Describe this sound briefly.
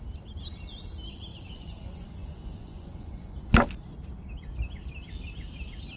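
Sharp clicks and knocks, about ten spread out with pauses between, a couple of them longer and rattly, as the small model bridge pieces are handled and set down.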